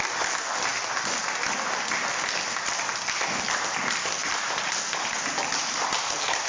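An audience of schoolchildren applauding: many hands clapping at once, dense and continuous.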